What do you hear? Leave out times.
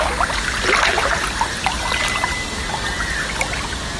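A person wading in a shallow river, with several separate splashes and sloshes of water spread through. These sit over a faint, steady rush of the stream.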